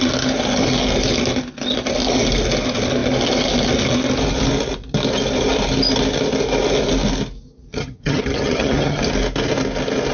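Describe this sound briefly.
Kalita hand-cranked coffee mill grinding whole roasted coffee beans.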